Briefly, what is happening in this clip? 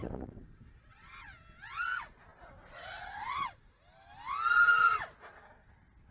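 Brushless motors and propellers of an HGLRC Sector 5 V3 FPV quadcopter on a 6S battery whining through a series of throttle punches.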